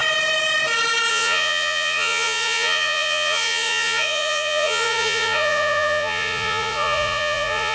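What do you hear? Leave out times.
German fire engines' two-tone Martinshorn sirens sounding their alternating high-low call as they drive past.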